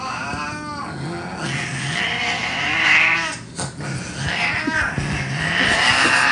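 Cats yowling in several drawn-out, rising-and-falling wails, with rougher, raspier stretches between, as two cats wrestle.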